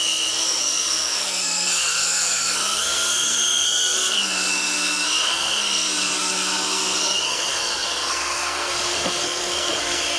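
Cordless Craftsman circular saw running through a cut across the end of a wooden door. Its motor whine holds steady, shifting up and down in pitch a few times as the load on the blade changes.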